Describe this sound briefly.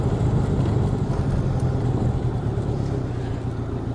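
Honda Goldwing motorcycle engine running at a steady cruise, with road and wind noise.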